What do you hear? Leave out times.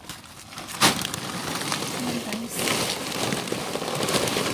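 Plastic sack of small gravel crinkling and rustling as it is handled and tipped, with the stones pouring out and clattering onto weed membrane in a dense crackle of small clicks.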